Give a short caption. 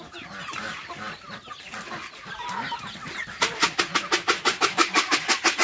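Chickens clucking as they feed.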